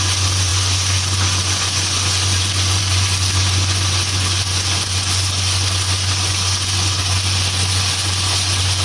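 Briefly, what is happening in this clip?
Marinated chicken pieces sizzling as they brown in a nonstick wok, with a steady low hum underneath.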